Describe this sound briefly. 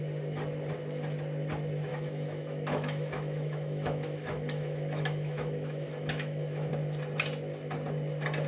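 Candy front-loading washing machine running mid-cycle: a steady motor hum with irregular clicks and knocks over it.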